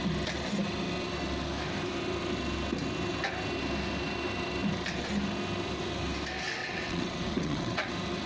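Metal stud roll forming machine running steadily as formed steel channel feeds through it, with scattered sharp metallic clicks and knocks.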